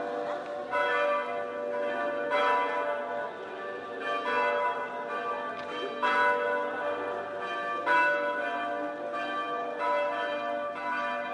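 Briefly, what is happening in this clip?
Church bells pealing, struck in a quick, steady run of overlapping strokes.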